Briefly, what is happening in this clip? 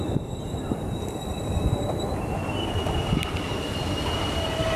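Indian Railways passenger train's wheels and brakes squealing as it rolls along the platform, several high steady squeal tones over a low rumble.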